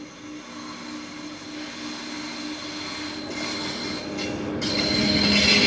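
Electric-locomotive-hauled passenger train approaching on the track, growing steadily louder with a steady hum. About five seconds in, the locomotive draws level and a loud rush of wheel and machinery noise with a strong low drone takes over.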